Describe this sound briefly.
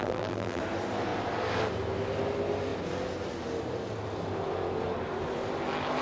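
Dirt-track Econo Bomber race cars' engines running on the track.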